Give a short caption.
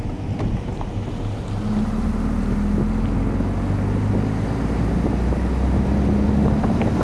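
Car driving, with a steady low rumble of road and wind noise buffeting the microphone.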